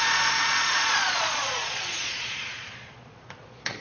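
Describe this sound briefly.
Corded electric drill running at full speed.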